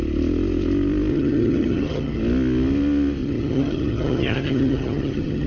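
2016 KTM 350 XC-F's single-cylinder four-stroke engine running under way on a dirt trail, its pitch rising and falling with the throttle and dipping low about one and a half to two and a half seconds in before climbing again.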